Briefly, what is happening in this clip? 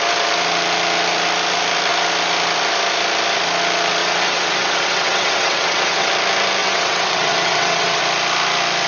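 Electric jigsaw running steadily as its blade cuts through a wooden board.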